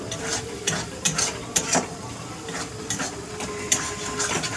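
A spatula scraping and tapping against a metal kadai while stirring a thick masala paste as it fries down, heard as scattered light clicks and short scrapes.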